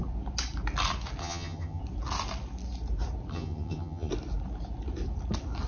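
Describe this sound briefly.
Close-miked eating sounds: biting into a slice of garlic bread with a light crunch and chewing it, with scattered wet mouth clicks.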